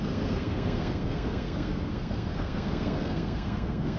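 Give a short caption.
Steady wind noise on the microphone of a moving car, with a low road rumble and no distinct events.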